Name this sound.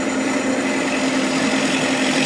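wood lathe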